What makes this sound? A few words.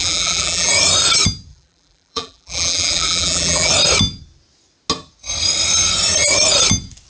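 whetstone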